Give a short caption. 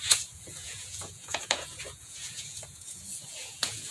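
Hands handling paper and an envelope on a table, with a jacket sleeve rustling: scattered small taps and rustles over a low steady hum.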